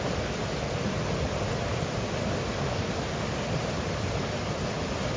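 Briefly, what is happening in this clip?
Shallow rocky stream rushing and splashing over boulders in a steady, unbroken wash of water noise.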